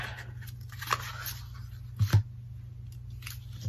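Soft handling sounds of a plastic ribbon spool and red ribbon being unwound and pulled taut: a few faint clicks and knocks, two close together a little past halfway, over a low steady hum.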